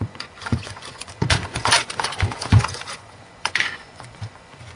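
Handling noise of a plug and cables at a plastic power strip: scattered clicks, knocks and rattles as a plug is fumbled into a socket that doesn't make good contact, the loudest knocks about two to three seconds in.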